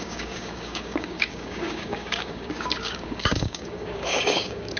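Close-up eating sounds of boiled pork eaten by hand: wet chewing, lip smacks and finger-sucking clicks. There is a low thump about three and a half seconds in, and a brief rushing noise just after four seconds.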